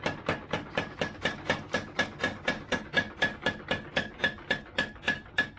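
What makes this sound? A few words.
hammer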